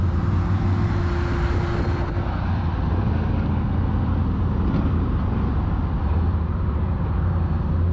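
ATV engine running steadily with a low, even rumble.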